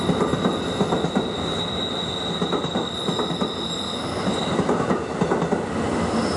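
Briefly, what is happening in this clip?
A train running close by on the rails: a steady loud rolling noise with thin, high-pitched wheel squeal.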